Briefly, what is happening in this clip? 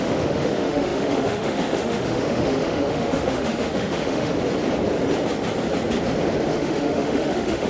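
Freight train of covered wagons rolling past, its wheels clattering steadily over the rails.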